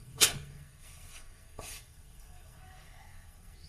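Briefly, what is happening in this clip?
Fingers pressing and sliding a thin rolled dough sheet on a hot tawa.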